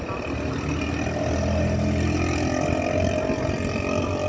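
A motor vehicle's engine running close by in street traffic, growing louder about a second in and holding steady through the middle.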